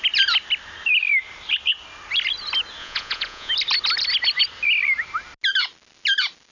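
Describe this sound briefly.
Songbirds singing, short chirping phrases repeated over and over with quick falling notes.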